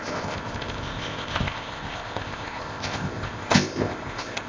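Skateboard wheels rolling on concrete and asphalt, with a few sharp clacks of the board, the loudest about three and a half seconds in.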